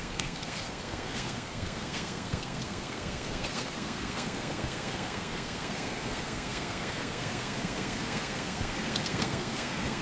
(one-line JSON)
{"date": "2011-07-08 18:02:00", "description": "Zugangsweg zum Alphotel, der Mond soll hier betörend scheinen, noch ist es ein wenig bedeckt, doch heute ist Halbmond, wird werden sehen, die Luft ist geschmeidig udn rein", "latitude": "46.41", "longitude": "7.77", "altitude": "2048", "timezone": "Europe/Zurich"}